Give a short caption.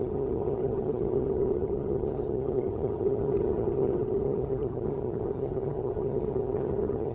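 Steady wind and road noise on an action camera's microphone from a road bike riding at about 30 km/h.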